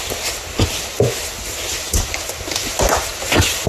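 Vinyl plank flooring popping and clicking under footsteps, about six sharp irregular clicks, the loudest about three seconds in. The planks flex into dips in the subfloor: the sign of poor surface prep before installation.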